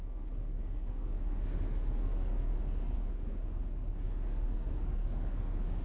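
Steady low rumble and rushing noise of a ship under way at sea, heard from an open deck, heaviest in the deep bass.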